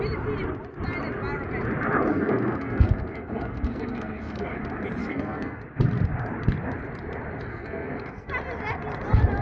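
Pyrotechnic battle-simulation explosions going off in a mock ground attack: a few heavy bangs, the loudest about two and a half seconds in, with more near the end, over a steady wash of nearby crowd voices.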